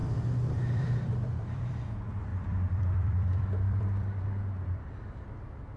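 A low, steady vehicle engine hum that grows louder a little past one and a half seconds in and drops away about four and a half seconds in.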